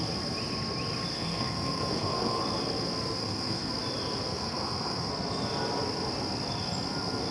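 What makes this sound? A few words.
crickets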